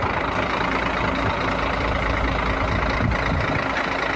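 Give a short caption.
Scania P114 380 dump truck's diesel engine idling steadily.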